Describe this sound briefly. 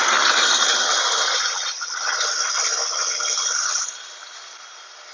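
Vitamix blender running at speed, whirring through a liquid mix of eggs, water and dragon fruit powder.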